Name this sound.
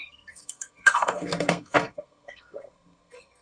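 room tone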